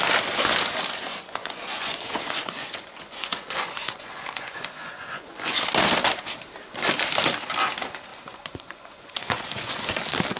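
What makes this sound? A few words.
plastic bag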